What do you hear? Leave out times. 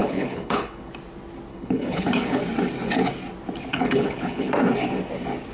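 Recoil pull-starter of a Rotax 503 engine, its pulley spun by hand on the hub after the pawl spring mechanism has been refitted.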